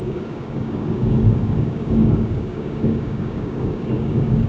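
Low, uneven road and tyre noise heard inside a Tesla's cabin while it drives along, swelling and easing several times.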